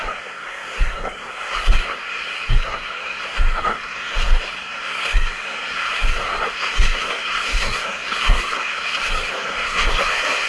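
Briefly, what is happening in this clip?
Small waves washing over a rocky, pebbly shoreline, a steady hiss.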